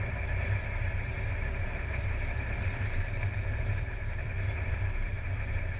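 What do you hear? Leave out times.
Air Tractor 402B's Pratt & Whitney PT6A turboprop engine running steadily at taxi power, heard from inside the cockpit: a low propeller drone under a constant turbine whine.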